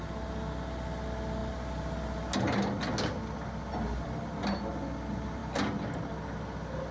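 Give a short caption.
Hitachi EX120-3 12-ton tracked excavator running, its diesel engine and hydraulics working as it moves.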